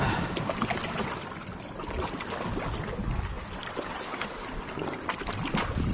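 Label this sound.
wind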